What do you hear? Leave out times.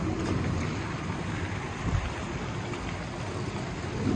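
Steady splashing of water from the pool's arching deck jets and sheer waterfall falling into the pool.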